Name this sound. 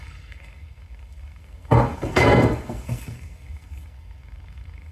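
hacksaw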